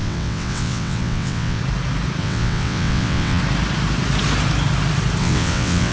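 Steady low motor-like hum with a few faint clicks.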